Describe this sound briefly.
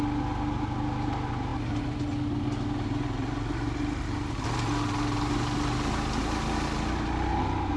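Motorcycle engine running steadily under way, with a low rumble and noise.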